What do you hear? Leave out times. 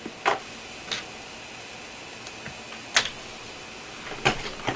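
A handful of faint, separate clicks from a computer being operated.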